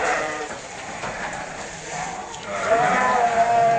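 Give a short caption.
Sheep bleating in a pen.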